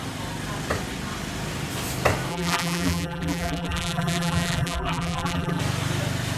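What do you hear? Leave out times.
Market ambience: faint background voices and a few sharp clacks.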